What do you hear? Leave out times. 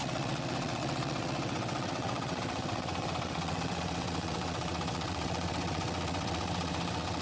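Single-cylinder diesel engine of a two-wheel tractor running steadily under load, belt-driving a rice milling machine as paddy is fed through it.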